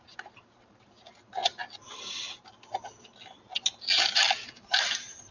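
Handling noise as a handheld radiation survey meter is fitted into its wrist-strap holder: a few small plastic clicks and short rubbing sounds, one click about one and a half seconds in and a cluster near the end.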